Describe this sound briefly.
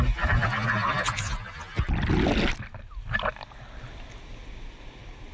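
Swimming-pool water churning and bubbling around a swimmer, heard muffled from underwater.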